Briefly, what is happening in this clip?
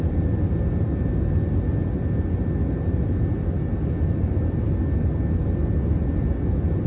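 Cabin noise of an Airbus A321 in climb: a steady low roar of airflow and its IAE V2533-A5 turbofans at climb thrust, with a faint steady whine above it.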